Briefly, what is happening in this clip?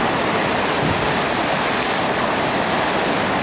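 Steady rush of whitewater pouring through a rapid on a creek running high after rain.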